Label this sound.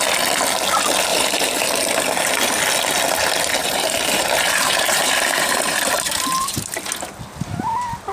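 pouring water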